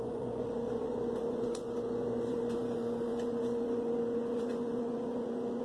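Steady machine hum with two held tones, at an even level, with a few faint ticks.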